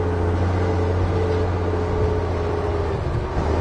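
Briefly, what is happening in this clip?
Bulldozer's heavy diesel engine running steadily with a deep hum.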